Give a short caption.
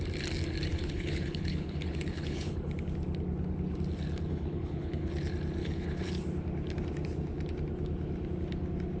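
Steady low drone of a boat engine running in the harbour, with a higher whirring that comes and goes as the spinning reel is cranked to retrieve the lure.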